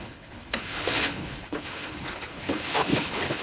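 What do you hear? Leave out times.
Wet hands working a lump of clay on a potter's kick wheel, with irregular wet squelches, drips and small splashes.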